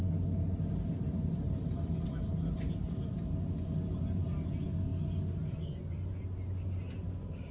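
Steady low drone of a passenger catamaran's engines, heard on board while under way. A broader hiss grows louder about seven and a half seconds in.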